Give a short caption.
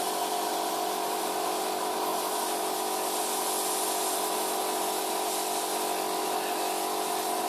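Carbon build-up burning off inside an Audi A3 8L intake manifold under a hand-held gas torch: a loud, steady rush of flame jetting from the manifold.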